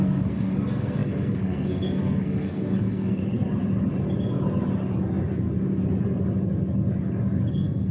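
Steady outdoor background noise: a constant low hum, like a distant engine or traffic, with a few faint high chirps and a brighter one near the end.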